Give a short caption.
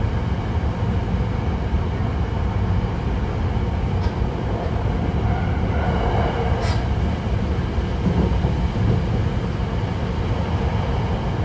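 Hankyu 1000 series electric train heard from inside the car while running: steady rumble of wheels on rail with faint, flat whine from its Toshiba permanent-magnet synchronous motor drive.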